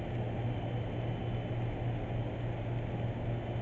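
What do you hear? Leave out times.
N-scale model freight train rolling past on the layout's track: a steady low rumble with a constant hum.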